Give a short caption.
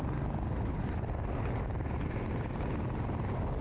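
Royal Enfield motorcycle running at road speed, heard from the bike with steady wind rush on the microphone.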